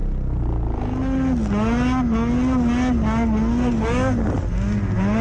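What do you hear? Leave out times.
Snowmobile engine running under load through deep powder, its pitch wavering with the throttle.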